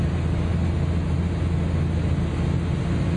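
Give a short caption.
Cabin noise of a Cessna 400 Corvallis during the landing approach: its turbocharged Continental TSIO-550 six-cylinder engine and propeller droning steadily with a deep hum under a rush of airflow, heard inside the cockpit.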